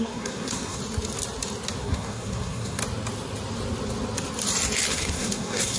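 Honeybee colony buzzing steadily as the hive is opened, with a few light clicks and a brief scrape about four and a half seconds in as the wooden inner cover is pried up with a hive tool.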